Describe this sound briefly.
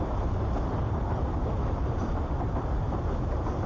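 Babaranjang coal train passing.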